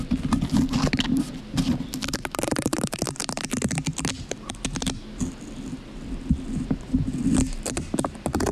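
Long fingernails scratching and picking at a strip of tape stuck on a foam-covered microphone, heard right at the mic as a dense, rapid run of scratches and crackles. A quieter stretch falls in the middle.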